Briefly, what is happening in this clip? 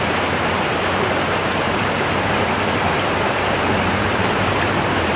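Steady outdoor background noise, an even rush with no distinct events.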